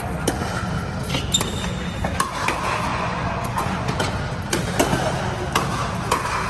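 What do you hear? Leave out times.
Pickleball rallies: paddles hitting a hard plastic pickleball and the ball bouncing on the court, as sharp, irregular pocks, some from neighbouring courts. A steady low rumble and faint voices lie underneath.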